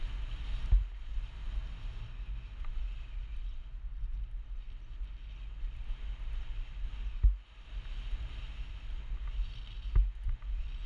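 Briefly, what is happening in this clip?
Wind buffeting a helmet-mounted action camera's microphone over the rolling noise of a mountain bike's knobbly tyres on a dry dirt trail, with scattered knocks and rattles from the bike over bumps.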